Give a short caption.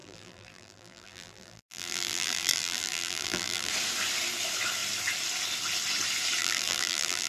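Chicken pieces going into a pot of hot oil for deep-frying.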